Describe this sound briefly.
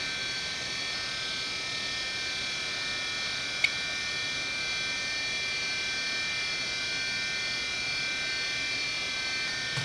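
Conner Peripherals CFS850A 850MB 3.5-inch hard drive running at 3600 rpm with a steady high-pitched whine.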